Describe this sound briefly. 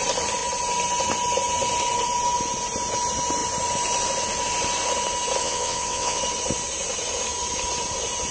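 Small battery-powered DC motor of a homemade LEGO monorail engine running steadily as it drives the wagon along the toothed monorail track, a constant high whine over a rough gear noise.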